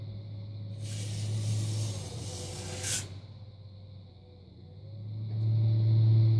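Electric pottery wheel's motor humming steadily, dying away about one and a half seconds in and starting up again near the end. While the hum fades, a hiss lasts about two seconds and ends in a sharp peak.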